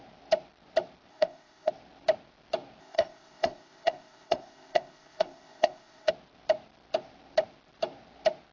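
Steady clock-like ticking, about two sharp ticks a second, evenly spaced, stopping shortly before the end.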